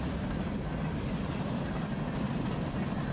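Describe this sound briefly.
Freight cars of a long CSX freight train rolling slowly past on steel wheels: a steady low rumble with irregular clicks and clacks from the wheels over the rail joints.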